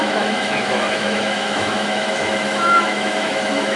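Steady machine hum of a shop interior, with one brief high tone about three seconds in.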